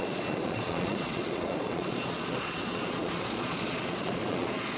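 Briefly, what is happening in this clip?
Aircraft engines running loud and steady for the whole stretch, a dense rushing noise with a faint high whine over it.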